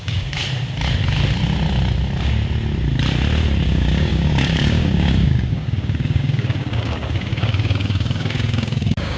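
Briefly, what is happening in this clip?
Quad bike (ATV) engines revving up and down as the quads churn through deep mud, with people's voices over them.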